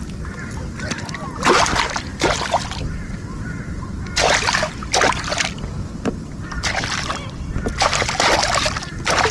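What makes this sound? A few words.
fish splashing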